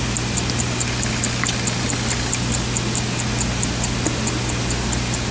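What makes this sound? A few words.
clock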